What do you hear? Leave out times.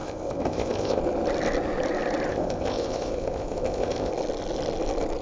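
Longboard wheels rolling fast downhill on rough asphalt: a steady, loud rolling rumble.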